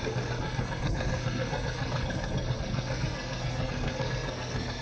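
6TW inline six-cylinder diesel truck engine idling steadily.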